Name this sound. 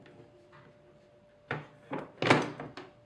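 handling noise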